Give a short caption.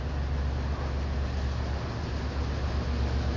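Sri Lanka Railways M2-class diesel-electric locomotive running: a steady low engine rumble that slowly grows louder.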